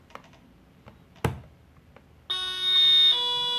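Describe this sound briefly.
Two-tone German emergency horn (Martinshorn) played by the model ambulance's Beier USM-RC-2 sound module.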